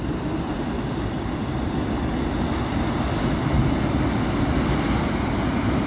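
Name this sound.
ocean surf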